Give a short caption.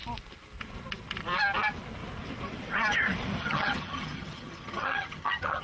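Geese honking.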